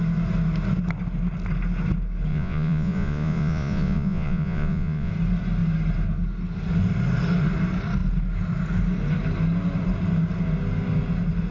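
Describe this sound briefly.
Hobby stock race car engine heard loud from an in-car camera, running continuously with its revs rising and falling as it laps a dirt oval.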